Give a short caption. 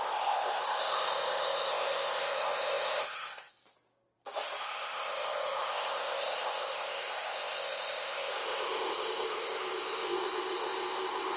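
DeWalt 20V MAX Atomic DCS377 compact cordless bandsaw running steadily.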